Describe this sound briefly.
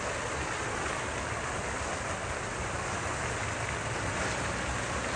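Fountain jets and arcing sprays splashing down into the basin: a steady, unbroken splashing of falling water.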